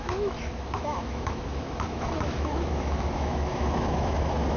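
A basketball dribbled on a concrete driveway, sharp bounces about every half second for the first two and a half seconds. Then a rushing noise with a low rumble swells and holds.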